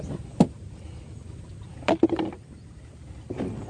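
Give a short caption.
Scattered sharp clicks and knocks in small clusters, a few of them loud, over a low steady rumble: handling noise from tying a fishing line to a swivel and hook on a wooden boat.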